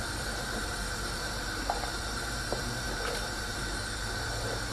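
Steady low hiss of a pot of soup heating on a gas stove, with a few faint knocks of a wooden spoon against the pot as it is stirred.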